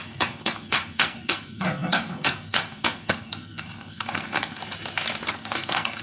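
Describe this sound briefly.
A cat crunching dry kibble.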